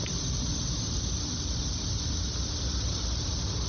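Steady outdoor background hiss with a faint low rumble; no distinct sound event beyond one tiny tick shortly after the start.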